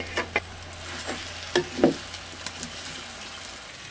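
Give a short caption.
Food sizzling and frying in a clay pot as spice-coated baby jackfruit pieces are tipped in and stirred with a spoon.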